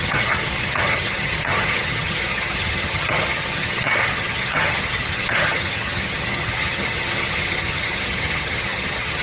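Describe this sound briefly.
Kitchen knife chopping bell pepper on a plastic cutting board.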